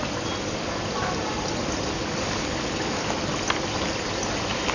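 Shankarpali (sweet maida-dough diamonds) deep-frying in oil at medium heat: a soft, steady sizzle of bubbling oil with faint crackles.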